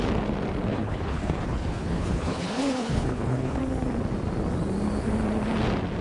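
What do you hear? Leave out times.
3DR Solo quadcopter's motors and propellers whirring, picked up by the camera riding on the drone.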